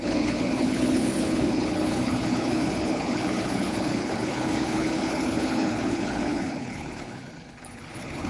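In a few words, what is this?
backhoe loader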